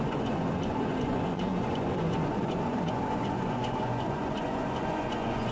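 Steady running noise of a car heard from inside, with a light ticking repeating every half second or so.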